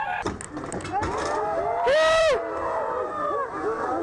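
A group of people in a lake shouting and laughing, with a few sharp knocks and splashes in the first second. About two seconds in, a woman lets out a loud, high scream that falls away at the end.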